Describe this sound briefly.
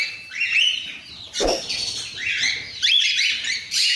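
A flock of cockatiels chirping and calling continuously over one another.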